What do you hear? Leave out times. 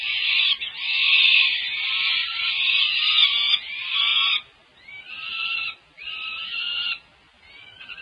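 Peregrine falcon chicks, about five weeks old, food-begging: harsh, wailing calls repeated one after another with short gaps.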